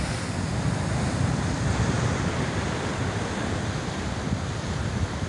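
Ocean surf breaking and churning around rock outcrops, a steady rush of foaming water, with wind buffeting the microphone in low gusty rumbles.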